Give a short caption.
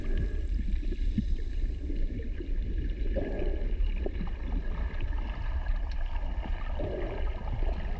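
Underwater ambience.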